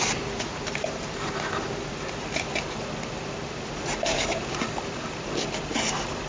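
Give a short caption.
Cord being pulled through the weave of a Turk's head knot.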